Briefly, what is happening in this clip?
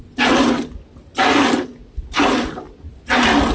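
Hand-milking a cow.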